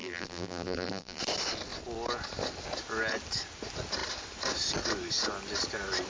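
A man's voice talking indistinctly, with faint clicks from a screwdriver turning screws in a plastic seat panel.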